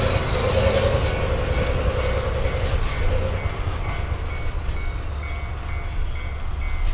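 JNR DE10 diesel-hydraulic locomotive working under load as it pushes a passenger train away, a low engine rumble with its higher engine note dying away about three and a half seconds in as it recedes. A faint, evenly repeating high tone sounds in the background from about one and a half seconds in.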